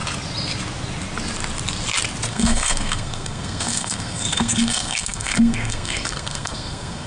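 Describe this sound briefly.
Knife cutting food on a thick wooden chopping board: irregular knocks of the blade on the wood and crisp slicing as limes, an onion and chillies are cut, over a low steady hum.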